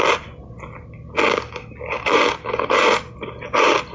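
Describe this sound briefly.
Ice coated in matcha green tea powder being bitten and chewed.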